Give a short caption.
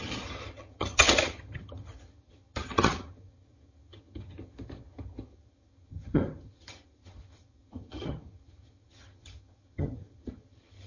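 Irregular knocks and thunks, about eight louder ones spread through, as tools and objects are picked up, handled and set down on a work surface during clay hand-building.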